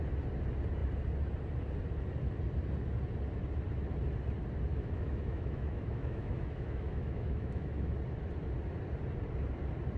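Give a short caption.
Lorry driving along the road: a steady low engine and road drone.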